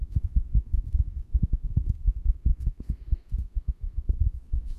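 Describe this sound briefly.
ASMR hand sounds right at a two-capsule stereo microphone: fingers flutter and rub around the capsules, and air from the hands buffets them as soft, irregular low thuds with patches of rustle.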